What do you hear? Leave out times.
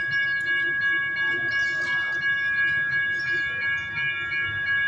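Railroad crossing warning bell ringing steadily as the crossing gates lower, signalling an approaching train.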